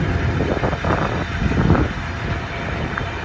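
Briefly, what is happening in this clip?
Pullman carriages of a passenger train rolling past on the track: a steady rumble and rush of wheels on the rails.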